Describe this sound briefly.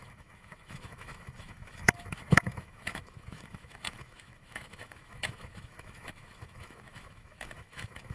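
Mountain bike riding fast down a dirt trail: tyres rumbling on the ground and the bike rattling over bumps, with a handful of sharp clacks as it hits them.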